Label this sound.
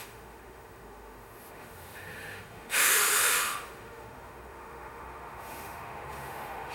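breathing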